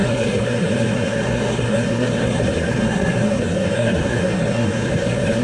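Magic-Pak furnace inducer motor running steadily, a hum with a constant whine over it. Its fan blades had been seized by a bug nest and are now cleared, so the motor runs again.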